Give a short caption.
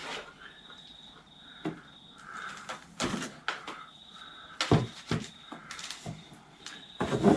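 Handling noise from a long coiled Starlink cable being unwound: irregular clicks, knocks and rustles in clusters.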